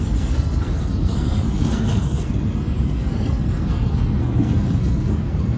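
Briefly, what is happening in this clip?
Double-stack intermodal freight train's container well cars rolling past: a steady, loud rumble of steel wheels on the rails, with scattered light clicks.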